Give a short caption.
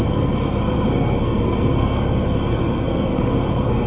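Steady low outdoor rumble.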